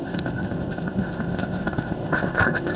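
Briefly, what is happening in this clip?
Hands working the metal shaft and body of an old Usha ceiling fan: scraping and small clicks of metal parts.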